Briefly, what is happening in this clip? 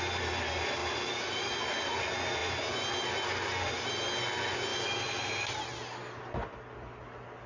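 Dremel rotary tool at its lowest setting, a small bit grinding plastic from the side of an action figure's chest.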